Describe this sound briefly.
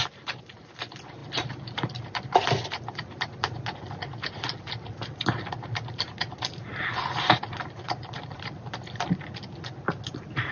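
Close-miked mukbang eating sounds: chewing and biting into spicy braised chicken and glass noodles, with many irregular soft smacks and clicks.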